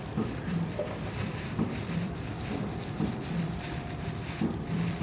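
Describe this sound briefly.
Clear plastic food-prep gloves crinkling and rustling in many small irregular crackles as the hands press minced pork onto lemongrass stalks.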